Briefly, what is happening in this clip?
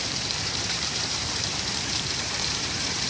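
Fountain jets splashing steadily into a shallow tiled pool.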